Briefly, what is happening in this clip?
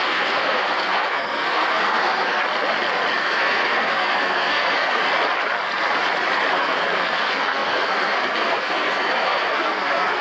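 An ATV running steadily on the move: a constant, noisy engine-and-riding drone.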